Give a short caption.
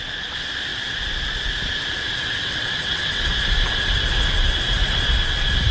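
Small single-cylinder two-stroke engine of a gas-powered earth auger running steadily.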